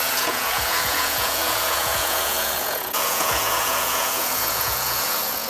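Milwaukee cordless impact driver running steadily for about six seconds as it backs out a heat-shield bolt on the turbo downpipe. Its sound changes about halfway through.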